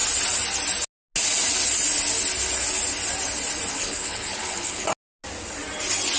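Chana dal pakoras deep-frying in hot oil in a kadhai: a steady bubbling sizzle that cuts out briefly twice. It swells again about six seconds in as another ball of batter is dropped into the oil.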